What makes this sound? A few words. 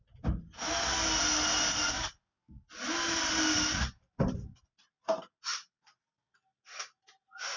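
cordless drill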